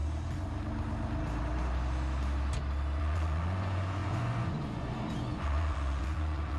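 Tractor engine running steadily, pitch rising a little about three seconds in, dropping off near the middle and picking up again about a second later. A single sharp click sounds just before the rise.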